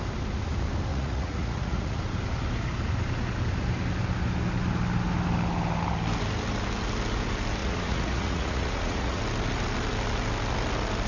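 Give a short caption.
Propeller aircraft piston engine droning steadily.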